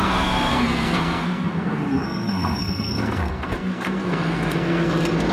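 Lamborghini Huracán GT3 EVO2's V10 engine running, its pitch falling and rising with the revs. A few sharp clicks come in over the second half.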